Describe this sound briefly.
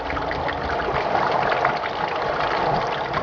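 Water running steadily, a continuous rushing noise with no breaks.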